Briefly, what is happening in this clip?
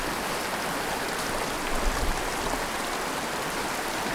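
Small mountain creek flowing steadily, with a few brief low bumps.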